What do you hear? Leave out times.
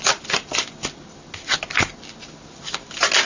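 Tarot deck being shuffled by hand overhand: runs of quick soft card flicks as small packets fall from one hand onto the deck in the other, broken by a few short pauses and a few stronger single taps.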